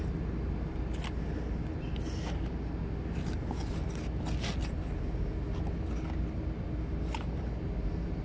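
Metal spoon scraping and scooping into packed sand: irregular short gritty scrapes about once a second, with one sharp click about seven seconds in.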